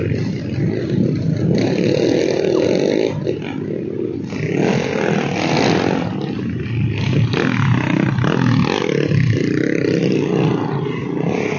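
Motocross dirt bike engines revving and riding past, the engine note rising and falling, with one bike passing close about halfway through.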